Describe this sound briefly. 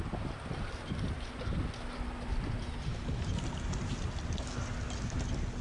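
Wind buffeting the microphone in loud, uneven gusts.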